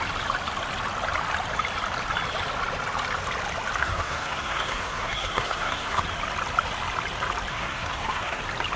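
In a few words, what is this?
stream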